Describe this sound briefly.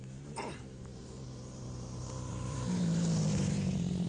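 Yamaha TTR-90 dirt bikes with small four-stroke single-cylinder engines, revving up and down as they ride the track.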